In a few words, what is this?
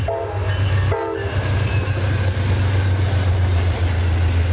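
passenger train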